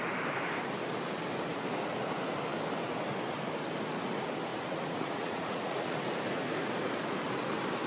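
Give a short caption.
Urlătoarea waterfall and its mountain stream rushing down over rocks: a steady, unbroken rush of falling water.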